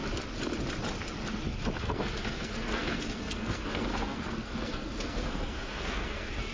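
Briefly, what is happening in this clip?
Mountain bike running fast down a dry dirt trail: wind buffeting the microphone over the tyres crunching on loose dirt and stones, with the bike rattling over bumps.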